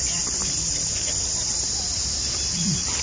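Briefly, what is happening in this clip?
Steady high-pitched insect drone.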